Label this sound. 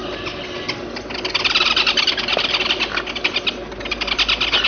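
bird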